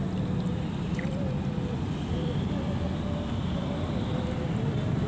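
Steady low background rumble of distant motor traffic, with a faint wavering hum.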